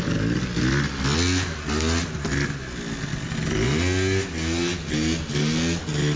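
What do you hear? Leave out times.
A 50cc scooter engine revved hard and let drop over and over.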